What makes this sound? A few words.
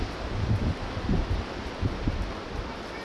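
wind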